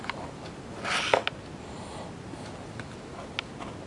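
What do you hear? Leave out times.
Trading cards being handled: a few brief scraping, sliding sounds.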